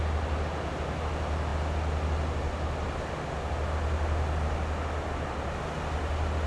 Hot weather, In the beach, Sound of the waves, There are boats on the distant sea
Zoom H6 MS+ Rode NT4